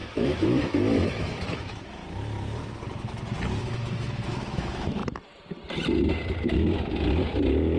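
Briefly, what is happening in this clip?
Dirt bike engine revving up and down in short bursts as the bike is ridden slowly over rocks.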